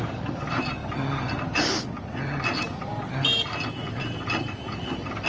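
A motorized machine running steadily: a low hum with mechanical rattling and scattered clicks.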